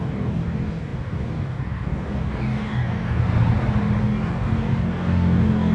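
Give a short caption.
Road traffic.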